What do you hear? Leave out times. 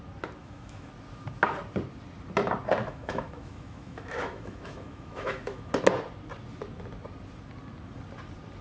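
Plastic parts of a mandoline slicer clattering and knocking against each other and on a wooden tabletop as they are handled: irregular clicks and taps, several in quick clusters.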